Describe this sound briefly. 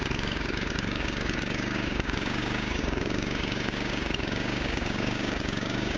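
Petrol snowblower engine running steadily.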